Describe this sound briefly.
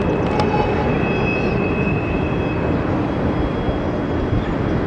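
Long intermodal freight train's cars rolling along the curve: a steady rumble of steel wheels on rail that slowly fades as the train moves away.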